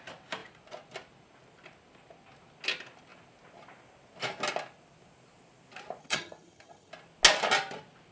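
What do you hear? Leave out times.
Hand pop-rivet gun squeezed repeatedly to set rivets along the seam of a sheet-metal toolbox: a series of sharp clicks and metallic clacks in irregular clusters.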